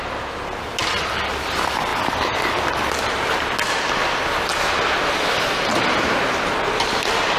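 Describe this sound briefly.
Ice hockey play in an indoor rink: a steady scrape of skates on the ice, with frequent sharp clacks of sticks on the puck and knocks off the boards, echoing in the arena.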